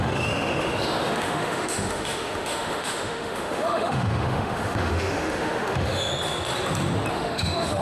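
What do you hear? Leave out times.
Table tennis ball being struck by bats and bouncing on the table during rallies: short, sharp clicks at irregular intervals.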